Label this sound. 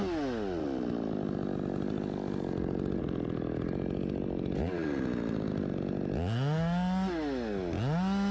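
chainsaw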